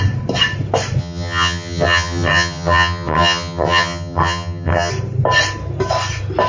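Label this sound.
pan scraping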